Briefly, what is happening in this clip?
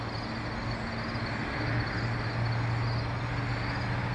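Steady low hum over a constant hiss, with crickets chirping faintly in a rapid pulsing rhythm.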